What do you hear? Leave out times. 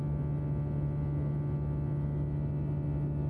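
Airbus A321 passenger cabin in flight: a steady jet engine drone with a strong low hum and many steady tones above it, over a low rushing noise.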